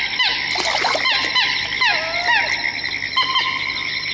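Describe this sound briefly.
Field recording of a Florida swamp in the early morning: a steady, high-pitched chorus of frogs and insects.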